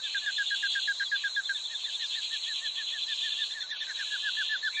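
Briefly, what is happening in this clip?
Outdoor animal chorus: a steady high, rasping buzz.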